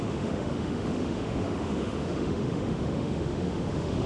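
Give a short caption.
Ocean surf breaking and washing up the beach in a steady rushing noise, with wind buffeting the microphone.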